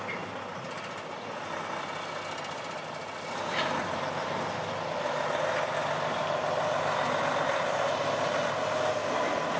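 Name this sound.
truck engine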